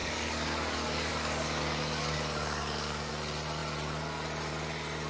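New Holland 5630 tractor's diesel engine running steadily as it pulls through dry, loose soil.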